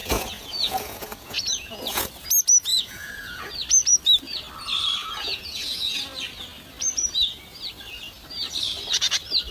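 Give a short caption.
Great tit nestlings begging.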